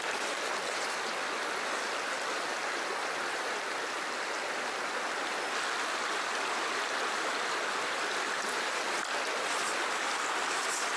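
Shallow river running over stones, a steady rush of water. A single sharp click cuts through about eight and a half seconds in.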